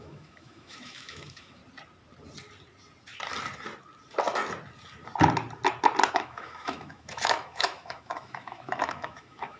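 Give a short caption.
Clicks, knocks and rattles of a spin mop's telescopic stainless-steel handle, plastic clip and plastic mop head being handled and fitted together. A few single sharp clicks.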